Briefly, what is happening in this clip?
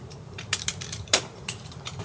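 Nylon tent fabric rustling and a string of short swishes and scrapes as poles are fed into a Hilleberg Allak 2 tent being pitched.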